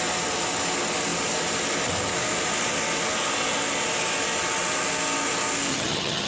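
Continuous fish frying machine running: a loud, steady industrial drone of motors with several steady hum tones and a high hiss. About six seconds in the sound shifts, losing its high hiss and taking on a lower rumble.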